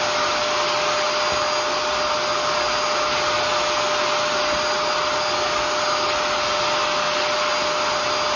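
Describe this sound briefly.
Portable carpet extractor's suction motor running steadily with an even whine, its hand tool drawn across car floor carpet.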